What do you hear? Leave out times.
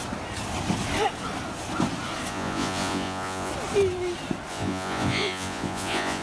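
Background chatter and shouts of several children over a steady outdoor hiss, with short scattered cries and small crunchy clicks.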